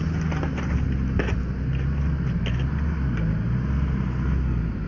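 A light box truck's engine running low and steady as the truck creeps over rubble on a rough dirt road. A few sharp clicks and knocks come in the first few seconds.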